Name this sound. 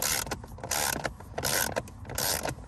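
ratchet wrench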